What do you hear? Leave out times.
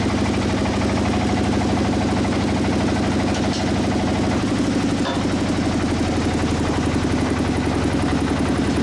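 Band sawmill running steadily, its blade sawing through a teak log.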